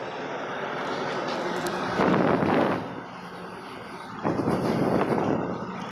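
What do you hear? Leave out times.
Street traffic noise.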